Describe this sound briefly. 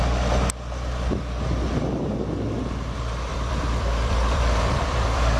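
The 1998 Ford F800 dump truck's Cummins 5.9 L turbo diesel engine running steadily. Its low note shifts several times, with two brief breaks in the sound.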